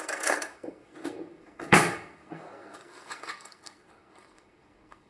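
Rustling and handling of a plastic tub of frozen parsley as the herbs are taken out and sprinkled into beaten egg in a plastic jug, with one sharp knock about one and a half seconds in.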